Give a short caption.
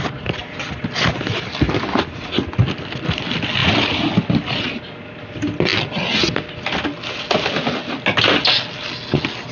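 Cardboard box and plastic packaging being handled while a vacuum cleaner is unpacked: flaps scraping, wrapping rustling, and a string of small clicks and knocks.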